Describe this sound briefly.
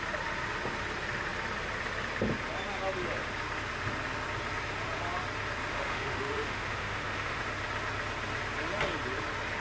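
Band sawmill machinery running steadily without cutting, a constant low hum, with several sharp knocks as a large teak log is shifted into place on the carriage. Voices talk over it in the first part.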